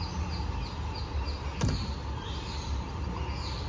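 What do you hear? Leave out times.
Water splashing and dripping as a gill net with fish is hauled over the side of a wooden boat.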